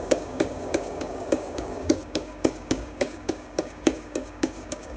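Homemade slime being kneaded and squeezed between the hands, making sharp clicking pops about three to four times a second as it sticks to and pulls off the palms.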